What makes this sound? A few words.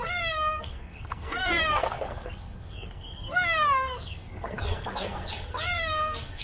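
kitten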